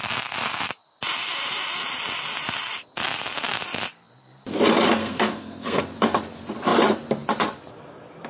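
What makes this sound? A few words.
welder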